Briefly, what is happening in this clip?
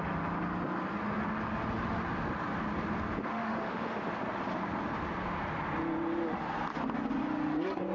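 Supercar engines and exhausts running and revving as the cars pull away ahead, heard from inside a following car.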